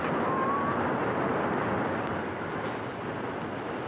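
Steady background of street traffic: a continuous even rumble and hiss of passing vehicles.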